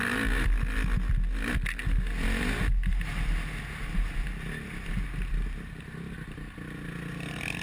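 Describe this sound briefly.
Honda CRF450R's four-stroke single-cylinder motocross engine running hard under the rider.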